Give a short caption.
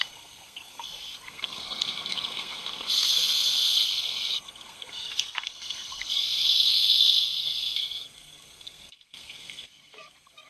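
Scuba regulator breathing heard underwater.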